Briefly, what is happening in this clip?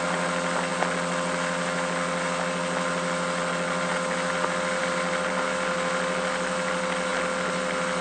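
Mercury 200 outboard motor running at a steady high speed while towing a barefoot water skier, its engine note unchanging, over the hiss of spray and wake.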